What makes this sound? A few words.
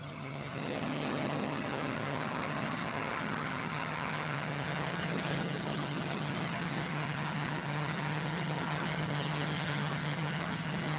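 freight train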